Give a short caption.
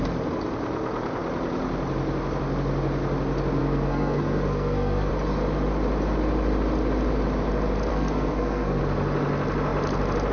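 Land Rover Defender 110 300Tdi's 2.5-litre four-cylinder turbodiesel running at low, steady revs, heard from inside the cab as the vehicle descends a steep snowy road, with a deep rumble underneath.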